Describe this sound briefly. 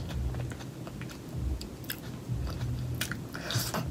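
Close-up mouth sounds of someone chewing a soft piece of roasted potato: quiet wet smacks and short mouth clicks, with the lips working around the food.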